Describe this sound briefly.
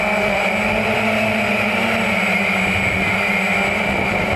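Walkera QX350 quadcopter's brushless motors and propellers whining, heard close from the drone's own camera.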